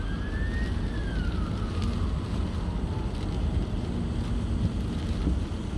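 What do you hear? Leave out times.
Steady low rumble of a car driving on a wet highway, heard from inside the cabin: tyres on wet pavement and engine.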